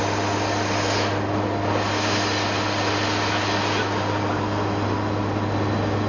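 Cockpit noise of a military transport plane in flight: a steady low engine and propeller hum with a fainter higher tone over a constant rush of air, unchanging throughout.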